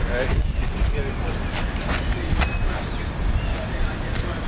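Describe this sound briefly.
Steady low rumble of wind on the microphone outdoors, with a few sharp knocks scattered through it.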